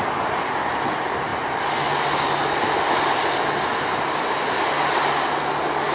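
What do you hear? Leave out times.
British Airways Boeing 787-9 with Rolls-Royce Trent 1000 engines at low taxi thrust as the airliner rolls along the taxiway: a steady jet hum.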